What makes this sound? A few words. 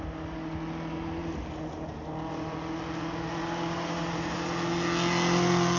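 rally car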